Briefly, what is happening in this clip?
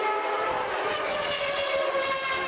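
1992 Formula One race cars' engines at high revs passing on the circuit, several in quick succession early on, their pitch rising and falling as they go by and shift gear.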